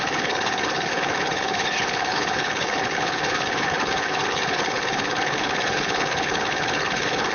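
Film projector running, a steady fast mechanical clatter with a constant whir, fading in at the start.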